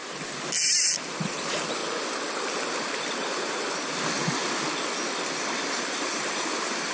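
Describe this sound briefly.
Fast-flowing river water rushing steadily around the wader.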